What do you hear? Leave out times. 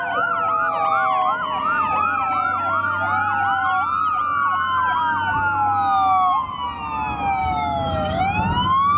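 Several emergency vehicle sirens sounding at once, overlapping wails and yelps rising and falling in pitch as a line of fire trucks passes. Truck engines rumble beneath.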